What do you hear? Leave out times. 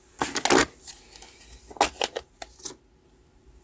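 Cardstock and a new plastic Stampin' Pad ink pad case handled on a tabletop.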